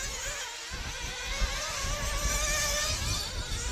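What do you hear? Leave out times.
Several 1/8-scale nitro RC buggy engines buzzing at high pitch, their pitch wavering up and down as the cars accelerate and brake around the track.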